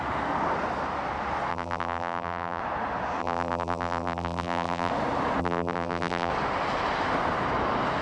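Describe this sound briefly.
Motorway traffic passing.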